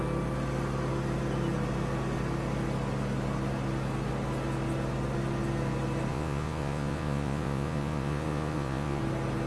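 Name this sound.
engine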